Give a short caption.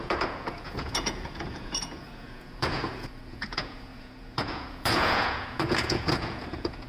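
Hammer knocking on a steel U-joint and axle shaft during U-joint assembly: a dozen or so sharp metal strikes at irregular intervals, some ringing briefly.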